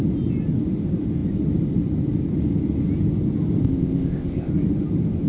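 Steady cabin rumble inside a Boeing 737-700 climbing out after takeoff: engine and airflow noise heard through the fuselage, even and unbroken.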